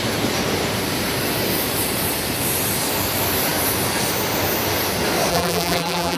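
Freight train of autorack cars rolling past at close range: a steady noise of steel wheels running on the rails and cars moving.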